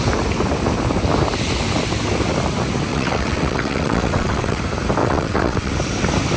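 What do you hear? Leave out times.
Ocean surf washing onto a beach, a steady rush of waves, with wind buffeting the microphone.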